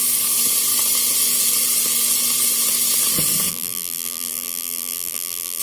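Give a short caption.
Beef cubes searing in an enameled cast-iron Dutch oven: a steady sizzle, with occasional light clicks of metal tongs on the pot as the pieces are turned.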